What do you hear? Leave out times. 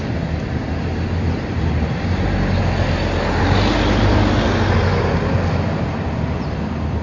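Outdoor traffic ambience: a steady low hum and hiss.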